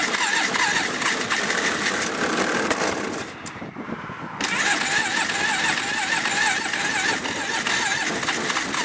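ATV's electric starter cranking a cold engine that does not catch: a wavering whine for nearly four seconds, a pause of about a second, then a second, longer crank.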